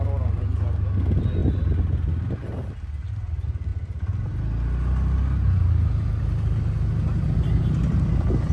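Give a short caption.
Motorcycle running along a town road, heard from the rider's seat as a steady low rumble of engine and wind noise on the microphone.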